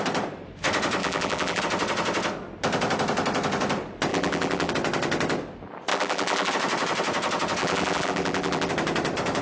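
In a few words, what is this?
machine gun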